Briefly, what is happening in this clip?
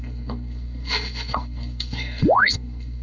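Drink sipped through a straw from a foam cup, with two quick upward-sliding squeaks.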